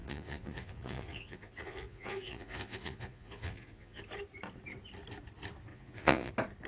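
Small wooden automaton mechanism worked by a hand crank, its bicycle-spoke wire drive shaft turning the cams: light, irregular clicking throughout, with one louder click about six seconds in.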